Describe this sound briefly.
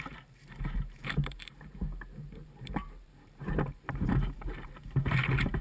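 Footsteps and rustling through dry grass, twigs and undergrowth.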